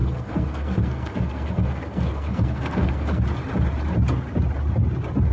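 Idling vehicle engine heard from inside the cab: a steady low hum with irregular light knocks about three a second.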